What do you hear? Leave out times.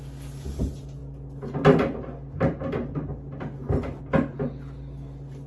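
Kitchen handling noises.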